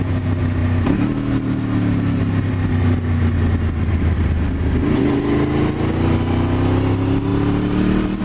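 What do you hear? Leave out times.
Honda VFR800's V4 engine under way on the move. Its note rises and falls repeatedly as the throttle opens and closes, with several sudden steps in pitch at gear changes.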